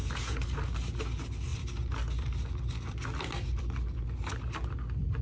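Dollar bills and the ring binder's cash envelopes being handled: rustling and crinkling of paper and plastic as bills are slid into a pocket and pages are gripped, with a sharper click about three and a half seconds in. A steady low hum sits underneath.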